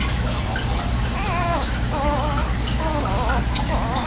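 Newborn labradoodle puppies squeaking and whining: a run of short, wavering high-pitched cries, starting about a second in and repeating several times.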